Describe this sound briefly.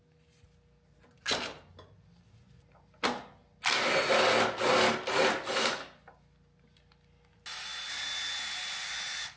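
Tools at work taking apart a car: scattered clicks, clanks and rattles of tools and metal parts.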